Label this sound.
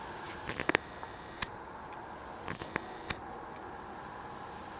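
camera handling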